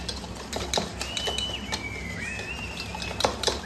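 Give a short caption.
Wire whisk beating a thin flour-and-water batter in a ceramic bowl, its tines clicking and scraping against the bowl in quick uneven runs with short pauses.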